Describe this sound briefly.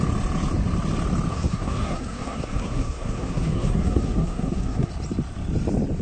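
Diesel tractor engine working steadily as it tows a heavily loaded trolley across a soft field.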